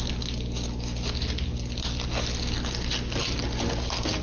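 A thin paper sticker sleeve being handled and torn open by hand: crinkling and tearing paper with scattered crackles, the sharpest about two seconds in and again near the end.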